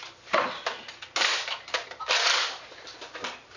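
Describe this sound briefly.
Toy foam-dart blasters firing: an irregular string of sharp shots and clacks, several short puffs of air noise among them, with darts striking the room.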